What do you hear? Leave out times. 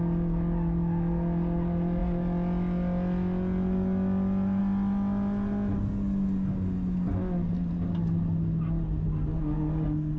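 Audi quattro race car's engine heard from inside the stripped cabin, pulling hard at racing pace.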